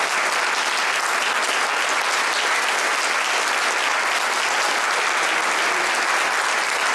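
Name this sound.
audience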